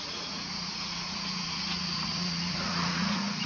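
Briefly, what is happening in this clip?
Outdoor ambience: a steady low hum over a faint high hiss, slowly growing a little louder.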